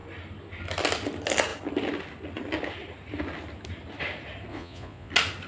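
Crisp fried fuchka (pani puri) shells crunching as they are eaten: two loud crunches about half a second in, softer crunchy chewing after them, then two sharp cracks near the end as the next hollow shell is pressed open with a thumb.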